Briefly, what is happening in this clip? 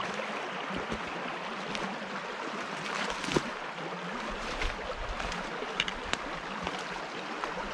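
Shallow stream babbling steadily over stones, with a few short sharp clicks.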